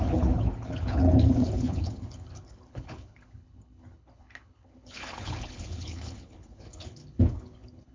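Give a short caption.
Tap water running into a stainless steel kitchen sink as blanched garlic stems are rinsed in a plastic colander, with a few knocks along the way.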